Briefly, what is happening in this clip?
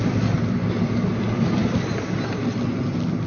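Volkswagen Golf GTI MK5's 2.0-litre turbocharged four-cylinder engine running steadily, heard from inside the cabin.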